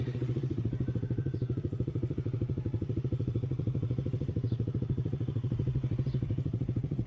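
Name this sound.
motorcycle exhaust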